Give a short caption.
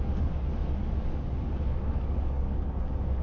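Inside the cab of a Volvo B9R coach cruising on the highway.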